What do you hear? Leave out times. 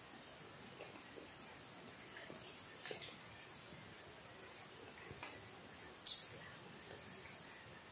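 Steady high-pitched chirring of insects, with a small bird's short, sharp, high calls.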